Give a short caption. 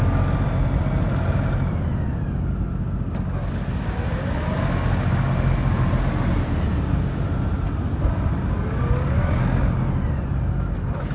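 LS XR3135 compact tractor's diesel engine running steadily, with the hiss of its front-loader brush broom sweeping grit off the pavement. The hiss swells and fades in stretches, and a few short rising whines come through.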